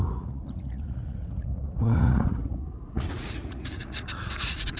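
A man's two short grunts, then from about three seconds in, a gloved hand splashing and squelching in shallow muddy water on a tidal mudflat in a quick, crackling run.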